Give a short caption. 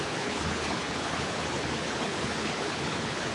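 A steady, even rushing noise with a faint low hum underneath, unchanging throughout.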